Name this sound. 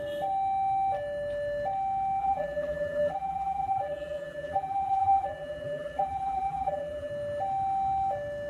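siren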